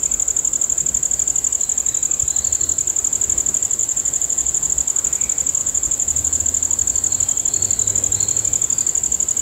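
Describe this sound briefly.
A steady, high-pitched insect drone that never lets up, with faint short chirps scattered over it.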